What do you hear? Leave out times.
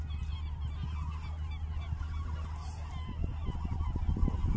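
A large flock of gulls calling continuously, many short overlapping cries, over a steady low rumble.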